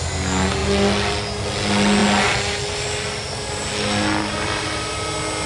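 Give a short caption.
Align T-Rex 450 Pro electric RC helicopter in flight, its brushless motor and gears whining steadily over the rotor blade noise.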